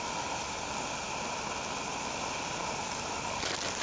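Steady hiss of a small camp stove with eggs cooking in a skillet on it. A brief, loud burst of rustling handling noise comes near the end.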